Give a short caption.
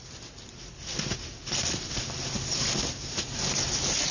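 Cloth rustling and scuffing as a cat paws, grabs and tugs at a bandana dragged across a bed comforter.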